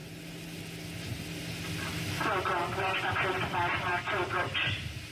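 A faint hiss with a steady low hum, slowly growing louder. About halfway through, indistinct voices come in for a couple of seconds, then fade.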